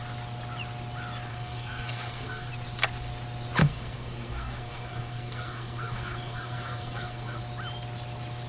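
A bird calling over and over in short, quick notes, coming faster and more evenly near the end, over a steady low hum. Two sharp clicks sound about three and three and a half seconds in.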